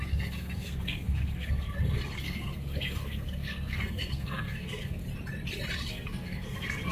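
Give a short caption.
Small waves lapping and splashing at the water's edge.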